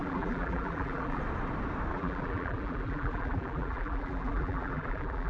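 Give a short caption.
Steady rushing of wind on an action camera's microphone, with tyre and traffic noise, while riding an e-bike through city streets.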